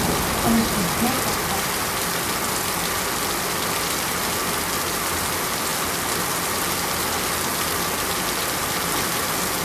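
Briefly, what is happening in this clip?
Steady, even hiss of water jets spraying down like heavy rain and splashing onto a wet, flooded stage set.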